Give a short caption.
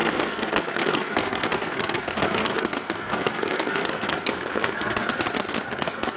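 Fireworks grand finale: a rapid, continuous barrage of aerial shell bursts and crackle, the reports packed too close together to count and never pausing.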